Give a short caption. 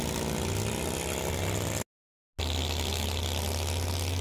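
Longtail boat engine running steadily at speed, a deep even hum.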